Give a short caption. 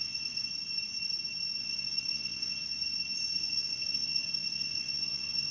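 A steady high-pitched whine at one unchanging pitch, over a low rumbling background noise.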